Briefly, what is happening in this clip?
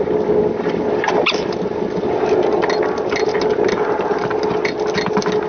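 Tekton torque wrench clicking sharply, a few single and paired clicks at a time, as the cylinder-head nuts are torqued down, over a steady hum.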